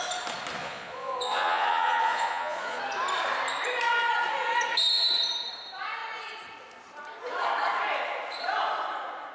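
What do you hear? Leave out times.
Echoing gym sounds of a basketball game: voices shouting and a basketball bouncing on the hardwood floor.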